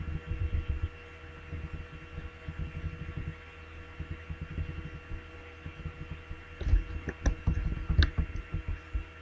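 Steady electrical hum from the recording setup over an uneven low thumping rumble, with a few sharp clicks about six and a half to eight and a half seconds in.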